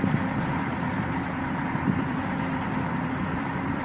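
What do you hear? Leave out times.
Excavator diesel engines running steadily at a constant pitch.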